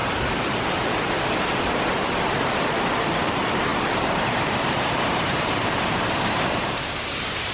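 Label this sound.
stream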